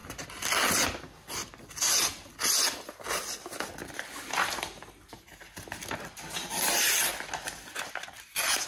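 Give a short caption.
A restored kitchen knife slicing strips off a sheet of lined paper held in the air.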